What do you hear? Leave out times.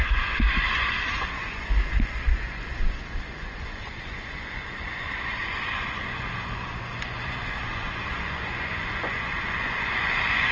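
Electric RC jet's speed controller beeping as its battery is plugged in.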